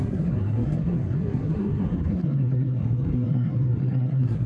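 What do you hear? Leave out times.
Jet airliner cabin noise inside an Airbus A350-1000: a steady drone of its Rolls-Royce Trent XWB engines with a low hum.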